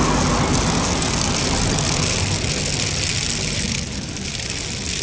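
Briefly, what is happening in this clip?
Small plastic toy car rolling over stone paving tiles, its wheels rattling, against a steady outdoor hiss.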